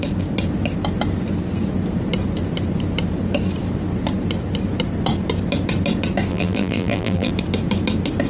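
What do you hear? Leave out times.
Steel palette knife mixing thick paint on a flat surface.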